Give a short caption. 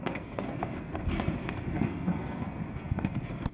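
A 12-shot aerial firework cake firing: a crackling hiss with scattered small pops.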